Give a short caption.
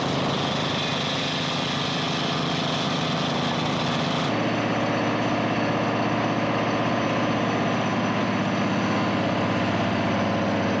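Engines running steadily from a gas-powered core drill and a truck-mounted vacuum excavator during coring.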